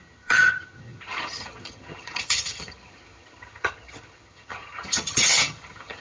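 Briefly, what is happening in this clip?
Blacksmith's hand hammer striking a red-hot horseshoe on an anvil.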